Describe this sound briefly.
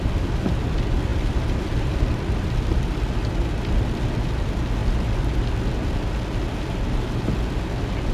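Steady road and engine rumble inside a moving car's cabin, with rain hitting the windshield and roof.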